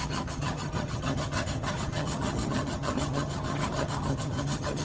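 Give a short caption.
Triangular rasp drawn along the dovetail track of a dogsled's quick-change runner in rapid, even strokes.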